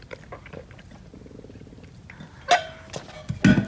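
A person sipping and swallowing water, with small mouth clicks, then a sharp knock about three seconds in and a louder thump near the end.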